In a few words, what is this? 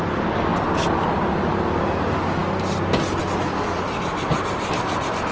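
scrubbing brush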